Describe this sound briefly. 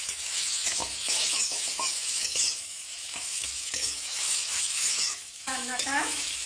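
Taro leaves and fish heads sizzling loudly in hot oil in a steel wok, stirred and scraped over and over with a metal spatula.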